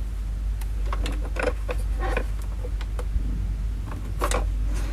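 Scattered light clicks and taps of a plastic toy truck coin bank being handled and turned over in the hands, its plastic parts knocking together, over a faint steady hum.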